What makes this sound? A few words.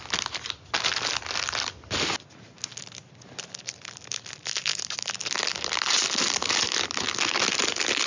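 plastic packaging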